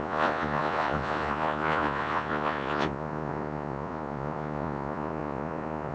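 Water splashing and wind buffeting the microphone on a small open skiff, cutting off abruptly about two and a half seconds in. Then the steady low hum of a boat motor running, its note dropping slightly near the end.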